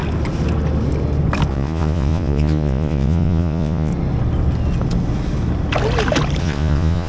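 Steady low hum of a boat motor running, with a few faint knocks and a short higher-pitched sound about six seconds in.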